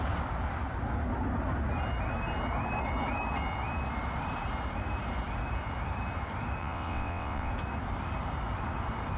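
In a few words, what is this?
level crossing alarm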